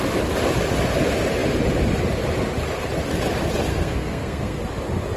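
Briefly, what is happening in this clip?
Ocean surf.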